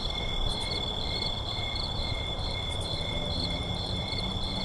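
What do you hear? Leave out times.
Night ambience of crickets chirping.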